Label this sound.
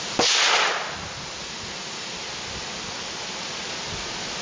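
pistol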